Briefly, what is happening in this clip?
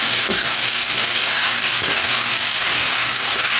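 Goat meat pieces sizzling in hot oil and spice paste in a non-stick wok while being stirred with a spatula.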